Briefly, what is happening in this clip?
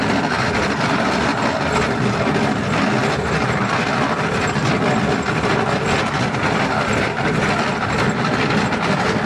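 Small 10¼-inch-gauge steam train running along the line, heard from a passenger coach: a steady rumble of wheels on the rails with scattered light knocks.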